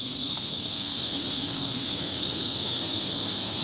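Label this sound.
insects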